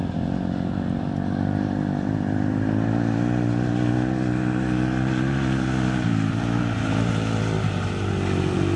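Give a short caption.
Dirt bike engine revving hard as the rider splashes through a shallow river crossing, its pitch rising and falling with the throttle.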